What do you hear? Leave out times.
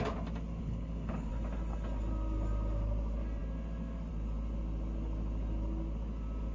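JCB 3DX backhoe loader's diesel engine running steadily while the backhoe digs and swings soil.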